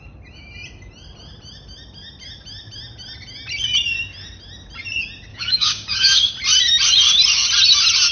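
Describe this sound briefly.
Lorikeets calling. A few rising whistled chirps come first.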